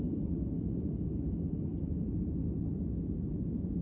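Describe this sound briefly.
Jet airliner cabin noise during take-off and initial climb: the engines at high thrust heard from a window seat as a loud, steady, low rumble, with faint steady high tones above it.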